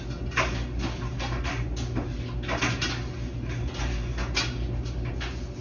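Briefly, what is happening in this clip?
A laundry machine running: a steady low motor hum under a constant irregular clatter of small clicks and knocks, like hard bits on the laundry striking the drum as it turns, with a few louder knocks.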